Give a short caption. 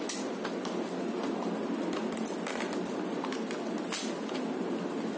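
Plastic wrap and sticky tape being handled over a hard plastic tray, with scattered crinkles and clicks over a steady background hum.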